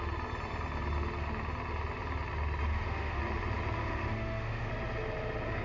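Motorcycle engine running at low road speed, heard from a camera mounted on the bike; the engine note shifts slightly about two and a half seconds in and again past the middle.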